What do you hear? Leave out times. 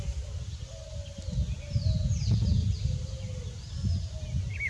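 Rufous-browed peppershrike (juan chiviro) singing.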